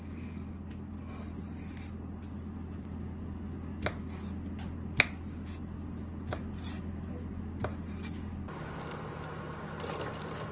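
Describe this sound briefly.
Kitchen knife chopping an onion on a thick wooden chopping board.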